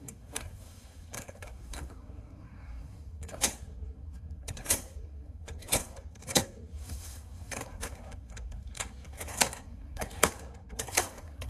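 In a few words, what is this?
metal table frame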